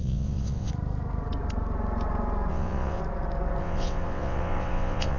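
Helicopter flying over, its rotor beat and engine tones growing louder as it comes nearer.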